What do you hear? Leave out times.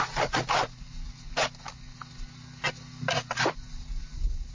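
Irregular scrapes and knocks of a tool working on hard ground, some in quick clusters, over a steady low engine hum.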